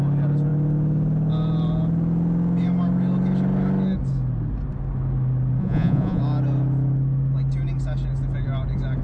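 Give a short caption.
Supercharged 2007 Ford Mustang GT's 4.6-litre V8 under way.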